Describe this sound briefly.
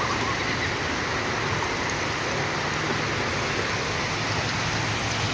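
Steady outdoor background noise.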